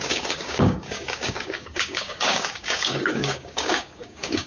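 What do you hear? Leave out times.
Close-up crunching and chewing of potato crackers, with plastic snack packets crinkling as hands dig into them.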